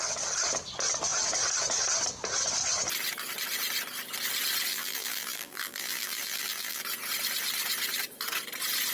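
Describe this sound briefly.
A thick brown sauce boiling hard and sizzling in a pot, with a metal spoon stirring and scraping against the pot.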